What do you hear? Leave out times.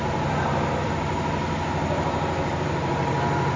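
Tissue paper production machinery running steadily: a continuous mechanical hum with a low drone and a higher whine.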